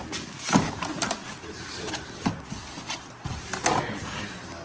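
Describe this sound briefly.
Plastic front door trim panel of a Ford Expedition being worked loose from the door: a few scattered clicks and knocks as it is pried, jiggled and lifted off its slide-in hook clips.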